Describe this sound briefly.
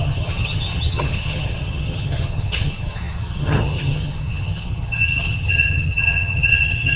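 Steady high-pitched drone of insects in a tropical forest.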